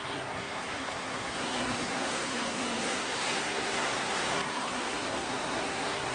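Steady traffic noise of cars on a city street, a constant hiss that grows slightly louder about one and a half seconds in.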